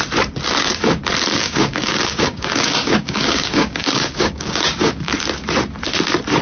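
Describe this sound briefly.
Slime being squeezed and kneaded by hand, crackling and popping with many sharp clicks.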